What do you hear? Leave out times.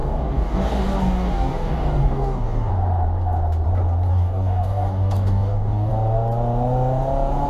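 Renault Twingo engine heard from inside the cabin on a sprint run, revving up hard several times and dropping back between, as it accelerates out of bends and through the gears and lifts off for corners.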